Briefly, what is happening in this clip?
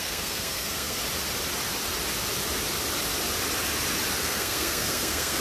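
Man-made waterfall.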